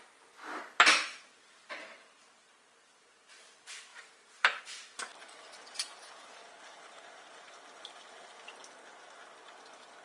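A few sharp clinks of utensils against a pot, the loudest about half a second in, then enoki mushrooms simmering in their seasoning liquid for nametake with a faint, steady bubbling sizzle from about four and a half seconds in.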